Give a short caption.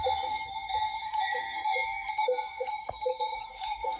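Bells on a grazing flock of sheep and goats, clinking and ringing with the animals' movements, with a few sharper clanks.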